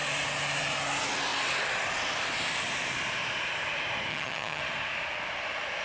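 Airbus A320-214 (CJ Prestige) business jet's CFM56 turbofans running at taxi power as it rolls along the taxiway: a steady jet whine and hiss. The higher hiss drops away a little past halfway.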